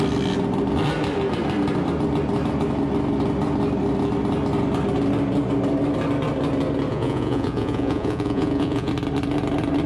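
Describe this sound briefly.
Suzuki GT380 two-stroke triple running through its brass collector chamber exhaust.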